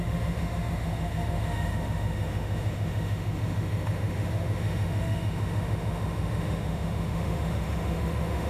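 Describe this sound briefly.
EMD SD45 diesel-electric locomotive and its 20-cylinder engine moving slowly past at close range.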